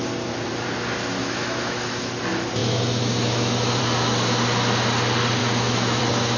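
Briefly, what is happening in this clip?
Steady spraying hiss from a nozzle.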